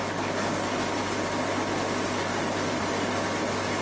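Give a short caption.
Aquarium aeration: a steady low hum of an air pump under an even wash of bubbling water.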